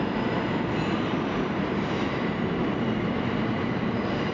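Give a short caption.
Siemens-propulsion R160B New York City subway train pulling out of the station and running into the tunnel: a steady, loud rumble of wheels on rail, with faint thin high tones above it.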